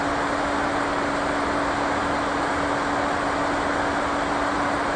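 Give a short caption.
Steady background hiss with a constant low hum running under it, unchanging throughout.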